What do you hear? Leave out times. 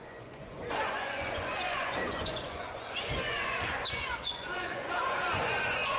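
Game sound in a gymnasium: a basketball bouncing on the court amid players' and spectators' voices and shouts, echoing in the hall.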